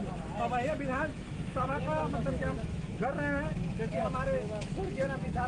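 Men talking in Hindi in a street interview at the microphone, over a steady low rumble.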